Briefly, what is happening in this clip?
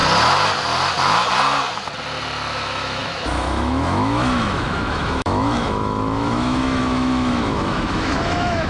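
Indian FTR 1200's V-twin engine revving hard under acceleration on wet roads, heard in several short cut-together clips. Its pitch climbs and drops again with each throttle opening and gear change.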